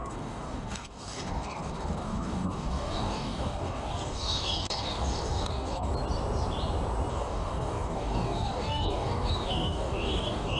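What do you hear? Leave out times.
A songbird singing a run of short, repeated chirping phrases in the woods.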